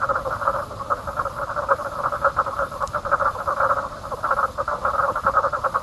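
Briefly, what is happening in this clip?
Chorus of many frogs calling at once: a dense, unbroken mass of rapid pulsing calls that keeps up throughout.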